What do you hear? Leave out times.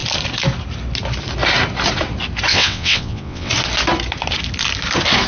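Metal parts being handled and knocked about: irregular clanks, taps and scrapes.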